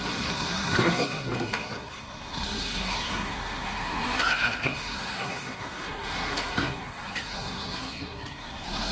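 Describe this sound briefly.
Heavy diesel equipment running, with irregular metallic clanks and short squeaks.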